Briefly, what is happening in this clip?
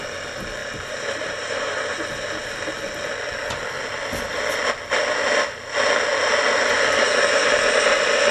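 Shortwave static from a 1940s BC-348 aircraft radio receiver's loudspeaker, steady hiss on the 13.5 to 18 MHz band.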